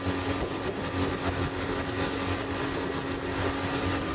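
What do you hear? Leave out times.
Motorboat engine running steadily under way, with rushing water and wind.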